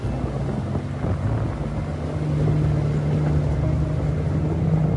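Off-road 4x4's engine running steadily at low trail speed, a low drone that grows a little louder about halfway through.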